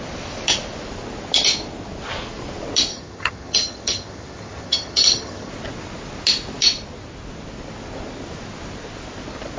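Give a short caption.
Two metal-wheeled Beyblades, Cyclone Herculeo and Thermal Lacerta, spinning in a plastic stadium and clashing: about a dozen sharp metallic clinks at irregular intervals, some in quick pairs.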